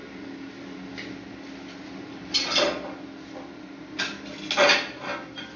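A few sharp clattering knocks of hard objects, the loudest about two and a half seconds in and again about four and a half seconds in, over a steady low hum.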